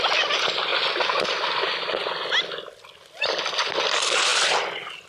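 Water splashing and sloshing as people thrash through shallow water, with a few sharp slaps; a brighter, hissier splash comes about four seconds in.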